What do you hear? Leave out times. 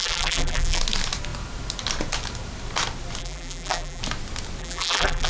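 Trading card pack wrappers being torn open and crinkled by hand.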